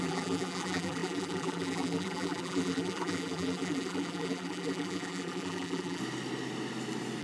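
Tractor engine running steadily under load while powering a Weed Badger 4000 hydraulic in-row weeder, whose coil-tooth rotor is tilling the soil. The sound fades gradually as the tractor pulls away, and there is a faint click about half a second in.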